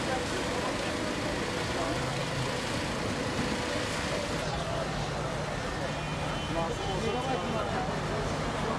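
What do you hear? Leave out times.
A crowd of onlookers talking and calling out over a steady low hum of street and engine noise.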